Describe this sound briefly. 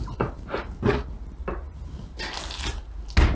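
Raw chicken thighs being cut and handled with a knife on a plastic cutting board: scattered soft clicks, knocks and wet squishing of meat.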